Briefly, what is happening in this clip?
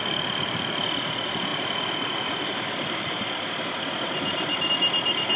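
Tow truck's engine running.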